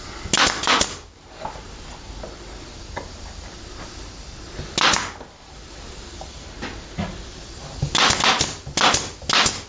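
Pneumatic brad nailer firing brads into a half-inch plywood rim strip, each shot a sharp crack. There are three quick shots about half a second in, a single shot near the middle, and a fast run of about half a dozen shots near the end.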